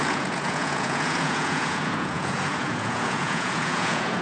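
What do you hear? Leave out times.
Monster truck engines running loud inside an arena, swelling a few times.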